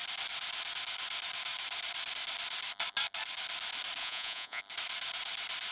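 Spirit box static: the rapid radio-station sweep gives a loud, steady hiss, thin and cut off at the low end as if heard over a phone line. It drops out briefly twice, about three seconds in and again about four and a half seconds in.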